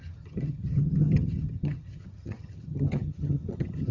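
Footsteps on the wooden planks of a lakeside boardwalk, dull low thuds in two spells.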